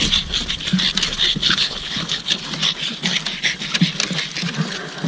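A pug panting in quick, rhythmic breaths, about three a second, with light taps of footfalls along the walk.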